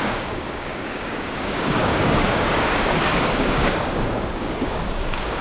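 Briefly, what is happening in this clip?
Small ocean waves breaking and washing up a sandy beach.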